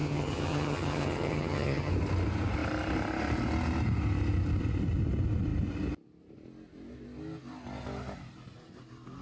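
200cc ATV engines running as quad bikes ride over volcanic sand, loud and rumbling for the first six seconds. It cuts off suddenly to a much quieter single ATV engine revving up and down as it goes by.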